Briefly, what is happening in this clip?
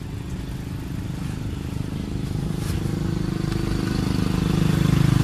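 A motor vehicle's engine running close by.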